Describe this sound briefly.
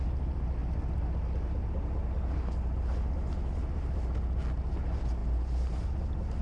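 Fishing boat's engine running steadily with a low drone, water rushing past the hull, and wind buffeting the microphone.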